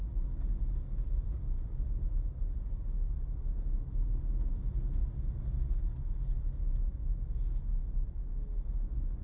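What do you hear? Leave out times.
A car driving along a road: a steady low rumble of tyres and engine that starts abruptly.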